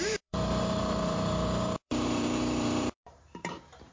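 Die grinder spinning an abrasive cleaning disc against the face of an exhaust flange, dressing the gasket surface: a loud high whine with hiss, broken into short takes by brief cuts. About three seconds in the grinding stops, leaving a low background with a couple of light clicks.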